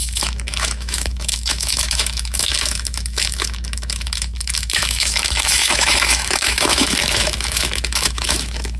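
Foil wrapper of a trading-card booster pack crinkling and tearing as it is ripped open by hand, in irregular crackling bursts that are loudest about four and a half to seven and a half seconds in.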